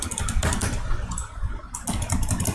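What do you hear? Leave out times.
Typing on a computer keyboard: a run of irregular key clicks.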